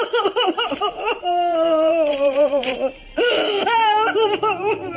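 A woman sobbing and wailing in wavering, broken cries, with one long falling wail in the middle.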